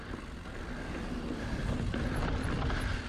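Mountain bike rolling down a dirt singletrack: wind rumbling on the microphone over tyre noise, with a few sharp clicks and rattles from the bike over rough, rocky ground in the second half.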